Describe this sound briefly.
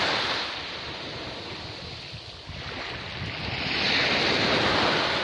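Small waves breaking and washing up a sandy, pebbly beach.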